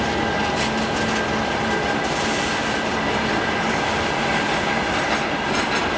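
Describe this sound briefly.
Freight train of hopper cars rolling past at speed: a steady rumble of steel wheels on rail with irregular clicks over the rail joints.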